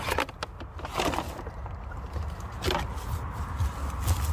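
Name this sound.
footsteps on twigs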